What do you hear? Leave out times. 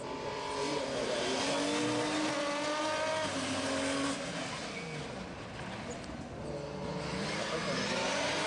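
Super 1600 rallycross cars' four-cylinder engines revving hard as they race round the circuit, the pitch climbing and dropping again and again with throttle and gear changes.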